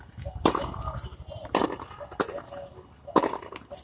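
Tennis ball rally on a hard court: four sharp pops of the ball off racquet strings and the court surface, roughly a second apart.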